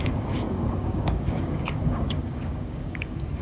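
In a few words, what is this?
clicks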